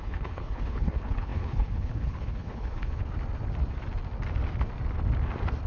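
Mountain bike rolling fast downhill on dirt singletrack, with a steady low rumble of wind on the microphone and tyres on the trail, and small rattles and clicks from the bike. Near the end, a brief burst of louder rattling as the bike crosses rough ground.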